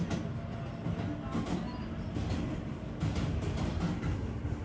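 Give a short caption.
Alstom R160A New York City subway car running on open track: a steady low rumble of the wheels and running gear, with sharp clacks as the wheels cross rail joints at irregular moments.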